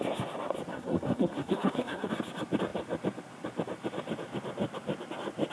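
Handling noise from the recording phone: fingers rubbing and scratching on its body near the microphone, a fast irregular run of small scratchy clicks.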